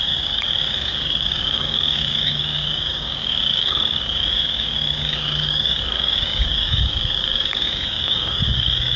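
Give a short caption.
Dense chorus of western chorus frogs calling from a vernal pool: overlapping rising trills, kept up without a break.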